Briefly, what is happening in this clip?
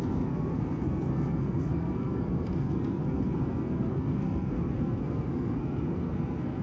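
Steady cabin noise of a Boeing 737-9 MAX, heard from a window seat: a loud, even, low rumble of its CFM LEAP-1B engines and rushing air, with faint steady tones riding above it.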